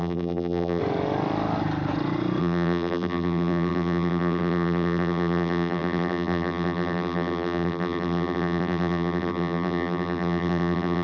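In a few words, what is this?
motorcycle engine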